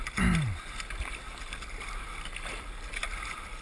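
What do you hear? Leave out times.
A sea kayak being paddled: the paddle blades dip into choppy water and small waves splash against the hull, over a low rumble of wind on the microphone.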